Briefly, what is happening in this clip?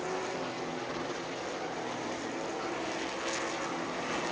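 Super late model race cars' V8 engines running on the track, a steady loud drone of several engines whose pitch drifts up and down a little as they lap.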